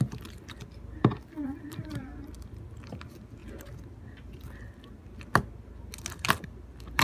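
Homemade slime, a little sticky, being squished and pulled apart by hand, giving wet squelches and sharp sticky pops, a cluster of them in the second half.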